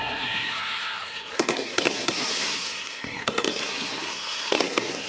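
Fireworks display: groups of sharp bangs and crackles every second or so over a steady hiss of sparks.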